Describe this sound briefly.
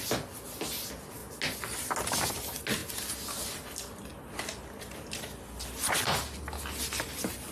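Scattered knocks, clicks and rustles of someone rummaging through things while searching for a pen.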